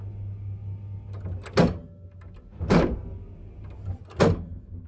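Push buttons in the car of an old gated Keighley traction lift being pressed, with three loud clunks from the lift's relay control gear a little over a second apart, over a steady low hum.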